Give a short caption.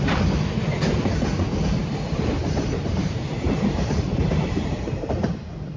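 Freight train of container wagons rolling past at speed: a steady rumble of wheels on rail, with the clickety-clack of rail joints and scattered sharp clicks and squeaks.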